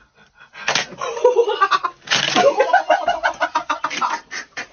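A plastic snap mousetrap snaps shut on fingers with a sharp crack about a second in, then a rubber chicken held in the mouth squawks again and again.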